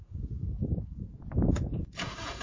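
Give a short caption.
Engine started with an ignition key: a click or two from the key.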